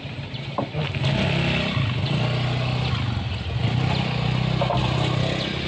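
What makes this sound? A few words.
soil loading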